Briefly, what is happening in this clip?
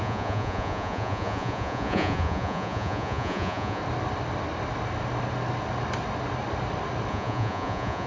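Steady hum of a wall-mounted air conditioner running, with a few sharp clicks.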